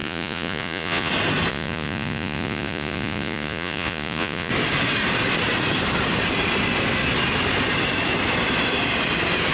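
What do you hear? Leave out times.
Long intermodal freight train's container-laden well cars rolling steadily past, steel wheels running on the rails with a wavering high-pitched whine over the rumble.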